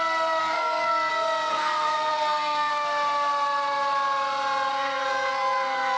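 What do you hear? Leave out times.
Fire engine sirens wailing together: several steady tones held at once, all sliding slowly down in pitch.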